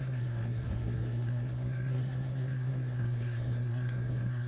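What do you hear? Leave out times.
Ford Taurus SHO engine idling unevenly: its idle speed sags and climbs back several times rather than holding steady. The owner says it is running badly and is still trying to work out why.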